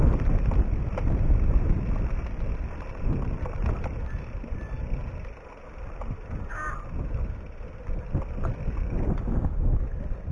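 Wind rumbling on the microphone of a camera carried on a mountain bike riding a dry dirt singletrack, with irregular knocks and rattles from the bumps. A brief squeak comes past the middle as the bikes slow.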